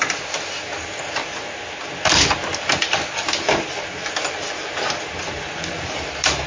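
Clicks and knocks of graphics cards being pulled from a mining rig's motherboard and handled against its metal frame. There is one sharp knock about two seconds in, then a few smaller clicks.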